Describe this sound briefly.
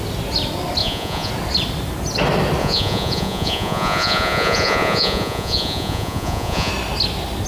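Friesian horse trotting in harness with a four-wheeled driving carriage on arena sand.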